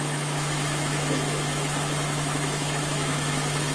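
Rice-flour chakri deep-frying in hot oil in a steel pan: a steady sizzle of the oil bubbling around the freshly added spirals, over a steady low hum.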